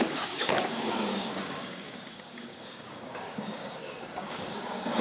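R/C monster truck driving across a concrete floor: motor and tyre noise, with a few sharp knocks in the first second and another near the end.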